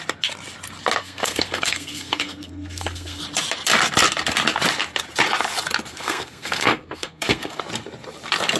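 Crinkling and rustling of a small diamond-painting tool-kit pouch being torn open and emptied, with scattered small clicks and taps as the tools inside knock together and land on the table.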